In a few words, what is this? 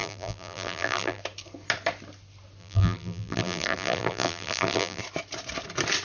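crinkling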